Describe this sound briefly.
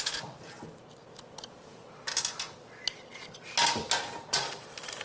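Screwdriver prying the master link clip and side plate off a Kawasaki KLX110's steel roller drive chain, with sharp metal clicks and scrapes.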